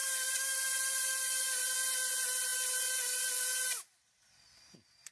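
A brushless FPV drone motor and propeller run at a steady high speed, giving a loud, even whine over rushing air, then cut off abruptly about three and a half seconds in. The motor is still running after the stick-stall stress test on its ESC.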